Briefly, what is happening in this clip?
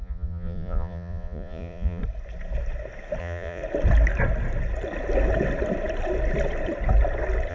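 Muffled underwater sound picked up by a camera in a waterproof housing: a low churning rumble with irregular knocks, and a faint steady hum beneath.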